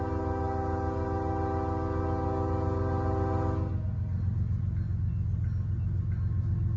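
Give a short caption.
Union Pacific freight train's diesel locomotives approaching with a steady low rumble.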